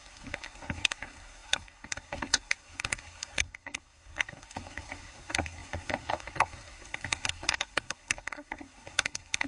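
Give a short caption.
Fast-flowing river in spate rushing over rocks, heard up close, with many sharp, irregular splashes breaking through the steady rush.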